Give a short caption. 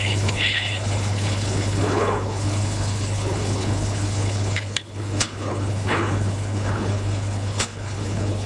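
Pouch packing machine running: the electromagnetic vibratory feeders of its two-head weigher hum steadily.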